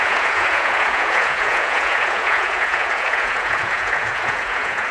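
Large audience applauding, a steady dense clapping that thins out near the end.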